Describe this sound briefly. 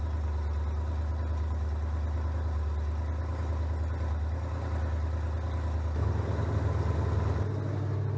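Freshly rebuilt carbureted V8 engine idling steadily.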